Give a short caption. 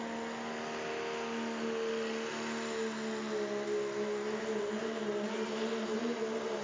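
Diesel pulling pickup at full throttle dragging a weight-transfer sled, its engine holding a steady high pitch that wavers as it labours.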